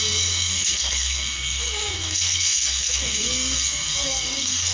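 LPG-oxygen torch flame hissing steadily as it heats copper cable in a brick crucible, with a few brief louder surges.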